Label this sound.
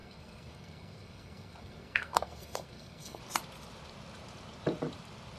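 clicks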